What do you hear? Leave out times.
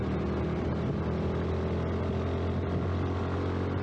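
Yamaha underbone motorcycle's single-cylinder engine running while riding, its pitch rising and falling with throttle and gear changes.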